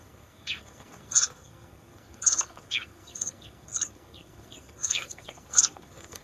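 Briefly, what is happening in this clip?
Eurasian tree sparrows chirping at a nest.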